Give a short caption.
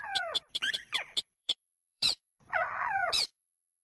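Bird-luring recording of rail calls, white-browed crake and slaty-breasted rail.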